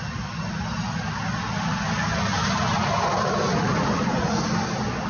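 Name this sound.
vehicle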